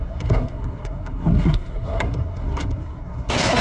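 Clicks and knocks as the lid of a portable car fridge-freezer is opened and handled, over a steady low rumble. Near the end a plastic bag of frozen vareniki is pulled out and crinkles loudly.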